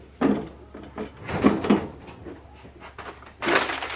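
Short plastic clunks and taps as a blender jar is handled. About three and a half seconds in, a plastic bag starts rustling as peanuts are tipped from it into the jar.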